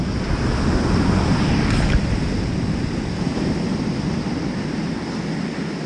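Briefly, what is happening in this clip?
Waves breaking on a sandy beach in a high winter surf, with wind blowing on the microphone.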